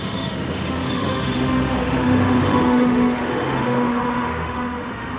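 Motor vehicle engine running nearby, growing louder to a peak about halfway through and then easing off.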